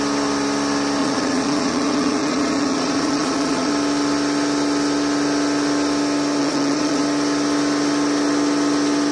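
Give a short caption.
Model 198 hammer mill running steadily while grinding hemp hurd through a 4 mm screen: a loud, even machine hum with one strong steady pitch.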